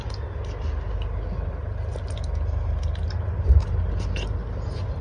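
A person chewing food, with small wet mouth clicks, over a steady low hum. A single thump comes about three and a half seconds in.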